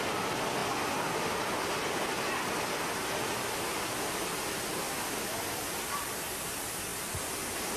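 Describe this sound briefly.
Steady rushing of falling water from a waterfall inside the ride's cave.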